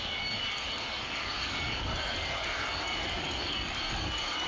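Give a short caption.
A-4N Skyhawk jets taxiing past at taxi power, their Pratt & Whitney J52 turbojets giving a steady high-pitched whine over a rumble.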